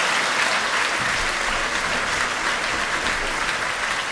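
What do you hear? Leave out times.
Concert audience applauding, a dense steady clapping that gradually fades away.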